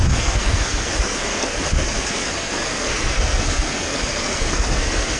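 Small fell gill running over rocks: a steady rushing and splashing of water, with a couple of brief low thuds on the microphone near the start and about two seconds in.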